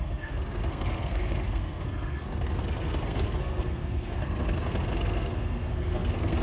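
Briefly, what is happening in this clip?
Class 37 diesel locomotive's English Electric V12 engine running as it passes with a hauled Class 730 electric unit in tow.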